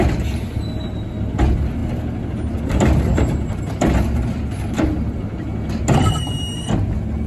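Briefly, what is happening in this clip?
McNeilus front-loader garbage truck with a carry can, its diesel engine running steadily throughout.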